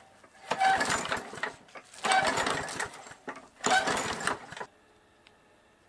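Walk-behind lawn mower's small engine being pull-started three times: each pull of the recoil starter turns the engine over for about a second, and it doesn't keep running. The engine had not been starting and has just been given fresh gas and a new spark plug.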